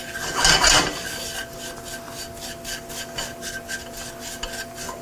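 A spatula scraping and stirring buttered panko breadcrumbs around a small nonstick frying pan as they toast, in quick repeated strokes. The loudest scrape comes about a second in.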